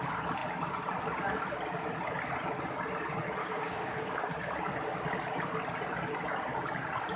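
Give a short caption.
Shallow mountain stream running over rocks and small cascades: a steady rush of water with gurgling and splashing, unchanging throughout.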